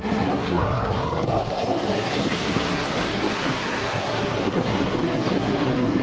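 Small sea waves washing and foaming around a coral rock at the water's edge, a steady surf noise, with wind buffeting the microphone.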